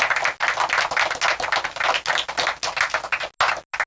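Fast, uneven hand clapping that stops about three and a half seconds in, followed by two last single claps.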